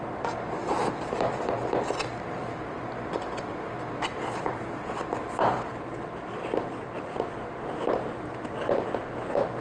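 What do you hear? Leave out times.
A thin metal spatula scraping around the inside wall of a metal tube pan to loosen a cooled chiffon cake.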